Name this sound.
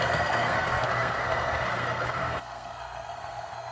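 coffee grinder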